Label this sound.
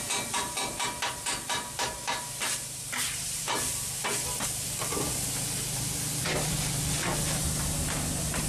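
griddle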